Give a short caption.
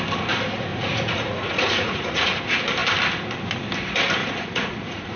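Laminated plastic packaging film crinkling and rustling as it is pulled by hand through the rollers and forming tube of a pouch packing machine, with scattered clicks and knocks from the handling.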